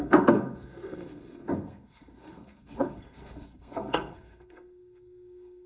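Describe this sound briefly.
Cast iron lathe back plate being spun by hand onto the lathe's threaded spindle: a run of about five metallic clunks and scrapes as it turns and seats.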